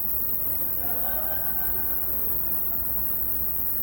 summer night ambience on the balcony of babica house
(SD702, Audio Technica BP4025)
Maribor, Slovenia, July 2012